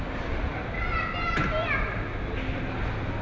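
Busy hypermarket ambience: a steady low hum with a child's high-pitched voice calling out briefly about a second in, sliding down at the end, and a single sharp click in the middle of it.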